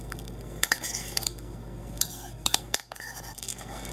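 A metal spoon scraping and tapping against mixing bowls as a sauce mixture is scraped out onto ground beef in a stainless steel bowl: a few light, separate clinks over a low steady hum.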